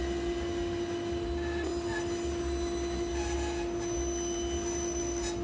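Band saw running and cutting a handle shape out of a board, with a steady whine from the machine over an uneven low rumble.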